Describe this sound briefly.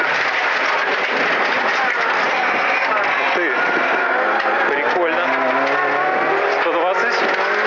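VAZ 2108 rally car's four-cylinder engine running hard, heard from inside the cabin, its pitch falling and climbing again several times as the driver lifts off and changes gear.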